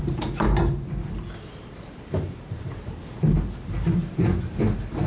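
Metal bar clamps being handled and tightened on a glued-up wooden board: two sharp knocks near the start, then several softer clicks and knocks.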